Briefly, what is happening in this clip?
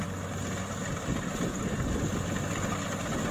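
Kubota DC-70 PLUS rice combine harvester running as it cuts through the crop: a steady machine hum with a strong low engine drone.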